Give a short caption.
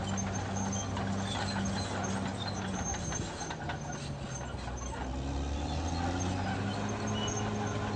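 Diesel engine of a Caterpillar D6R XL bulldozer running steadily at work.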